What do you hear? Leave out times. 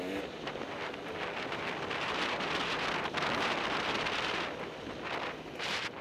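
Wind buffeting a helmet-camera microphone while riding a two-stroke enduro dirt bike.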